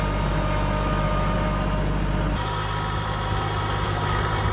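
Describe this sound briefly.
Compact farm tractor's engine running steadily as it tows a hay wagon, with a low even hum.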